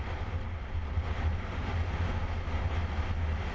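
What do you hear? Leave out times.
Heavy wind rumble and buffeting on the microphone of a camera carried on a road bike descending at speed.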